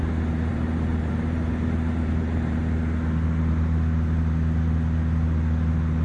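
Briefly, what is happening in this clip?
Cessna 152's four-cylinder Lycoming engine and propeller in steady cruise, heard from inside the cockpit as a constant drone over rushing air noise.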